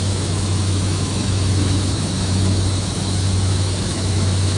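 Steady hiss of air with a low, even electrical hum from running workshop machinery around the robotic welding cell; nothing starts or stops.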